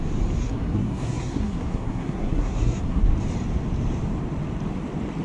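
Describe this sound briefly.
Rushing water of a river running high and fast with spring runoff, with wind buffeting the microphone.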